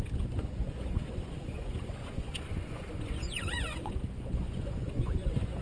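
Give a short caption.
Steady rush of wind over the microphone and water along the hull of a C&C 34/36 sailboat under sail.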